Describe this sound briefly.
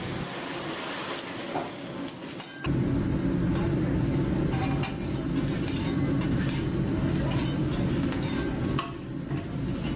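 Food sizzling on a hibachi flat-top griddle while the chef's metal spatulas scrape, clatter and chop against the steel.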